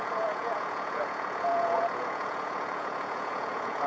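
Steady noise of idling vehicles and road traffic, with faint voices early on and a brief steady tone about halfway through.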